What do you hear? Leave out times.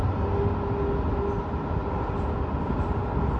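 Steady low rumble of road traffic from the streets below a high-rise, a city hum with no single vehicle standing out.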